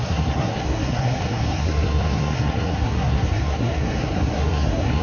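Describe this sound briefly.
Motorboat engine running at a steady speed under way, a constant low hum under an even rushing noise of wind and water.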